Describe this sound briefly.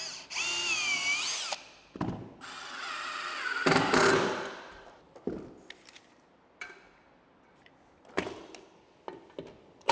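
Cordless power driver sinking lag screws through the base of an aluminum railing post.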